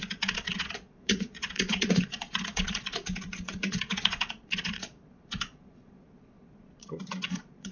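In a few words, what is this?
keyboard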